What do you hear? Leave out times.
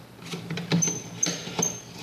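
Screwdriver backing out the mounting screws of an old duplex receptacle: scattered small metallic clicks and scrapes as the tip and screws turn against the metal mounting strap.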